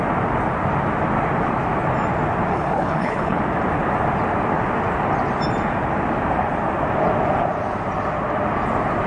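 Hot air balloon's propane burner firing in one long, steady roar.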